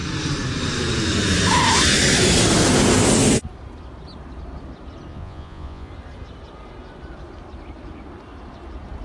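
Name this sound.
jet aircraft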